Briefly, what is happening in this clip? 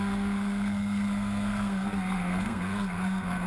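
Proton Super 2000 rally car's two-litre four-cylinder engine running hard at high revs. Its pitch drops and climbs back several times as the driver lifts off and gets back on the throttle for corners. A steady rush of wind and road noise runs under it.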